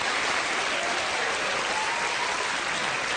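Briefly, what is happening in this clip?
Large theatre audience applauding: dense, steady clapping that holds at an even level throughout.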